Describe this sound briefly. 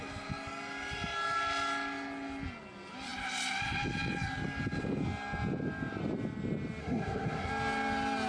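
The electric motors and propellers of a homemade three-ducted-fan RC plane whine, their pitch rising and falling with throttle as it takes off and climbs.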